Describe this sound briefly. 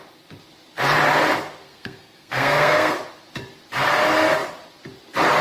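Hand-held stick blender whizzing an egg and cottage cheese mixture in a glass bowl.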